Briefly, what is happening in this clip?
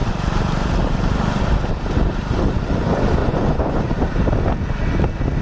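Wind buffeting the microphone as a steady, loud low rumble.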